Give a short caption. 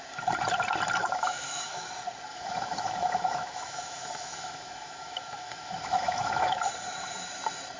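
A diver breathing underwater.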